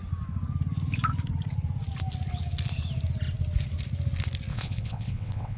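Scattered clicks, ticks and rustles of a nylon cast net being handled as fish are picked out of its mesh. Under them runs a low steady rumble, and a faint tone glides slowly down in pitch throughout.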